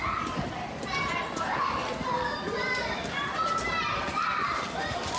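Children playing, their high voices calling out and chattering at a distance.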